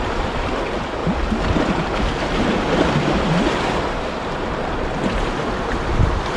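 Sea water washing and surging around shoreline rocks: a steady rushing noise with small swells in level.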